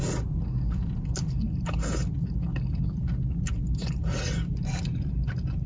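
A person chewing a mouthful of thick, chewy fresh-cut noodles in sauce, with soft mouth clicks scattered through it, over a low steady hum.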